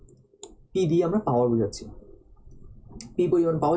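A person lecturing in Bengali, speaking in two short phrases, with a few sharp clicks in the pauses between them.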